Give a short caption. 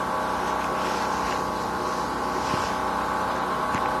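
A steady hum made of several fixed tones.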